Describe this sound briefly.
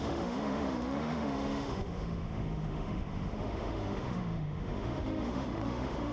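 Dirt bike engine being ridden hard, its pitch rising and falling over and over as the rider opens the throttle and backs off.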